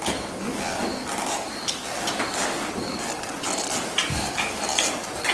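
A ridden horse moving on soft arena footing: irregular light clicks and scuffs of hooves and tack, with one dull thump a little after three and a half seconds in.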